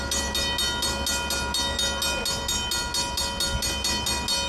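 Railroad grade-crossing warning bell ringing in rapid, evenly spaced strikes, about four a second, while the gate arms lower. It is the warning that a train is approaching.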